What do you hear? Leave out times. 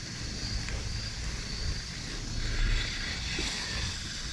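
Wind buffeting the microphone as an unsteady low rumble, over a steady high outdoor hiss.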